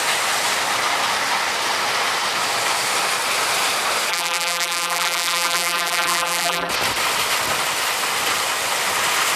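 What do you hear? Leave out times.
Very heavy hail pelting down, a dense, steady clatter of hailstones striking the ground.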